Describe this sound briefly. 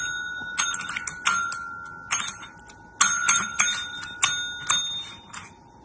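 Two pet call bells (paw-print desk bells) dinged repeatedly in quick flurries of several strikes, each ring fading slowly.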